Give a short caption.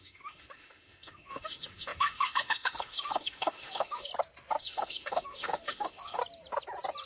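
A brood of chicks peeping, with a hen clucking among them.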